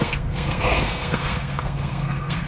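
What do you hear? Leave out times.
Rubber boots knocking and scuffing on the rungs of a metal ladder as someone climbs down it, with a few sharp knocks.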